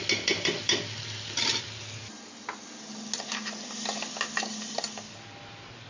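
A metal spoon knocking several times against a pressure cooker pot as ginger and garlic paste goes in, then lamb ribs sizzling in ghee while the spoon stirs and scrapes through them. The sizzling stops abruptly near the end.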